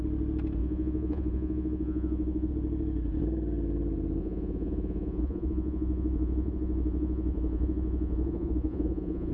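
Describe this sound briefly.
Motorcycle engine running at a steady speed.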